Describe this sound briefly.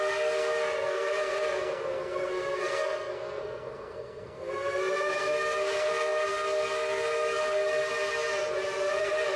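Whistles of several Shay geared steam locomotives blowing together in about five long blasts, the later ones the longest, with several pitches sounding at once.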